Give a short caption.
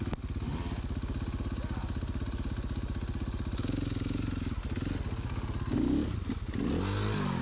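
Off-road motorcycle engine running under way on a trail.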